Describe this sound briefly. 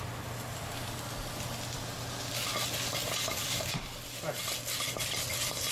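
Pork trotter pieces sizzling as they sear in a hot pan, with crackling and a couple of sharp knocks as the pieces are moved around in the pan.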